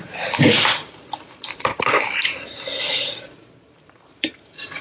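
Wooden chopsticks working instant noodles in a paper cup: a handful of light clicks and a short rustling stir, with a little chewing.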